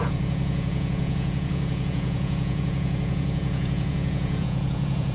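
Fishing boat's engine running steadily, a constant low drone with a strong hum that does not change pitch.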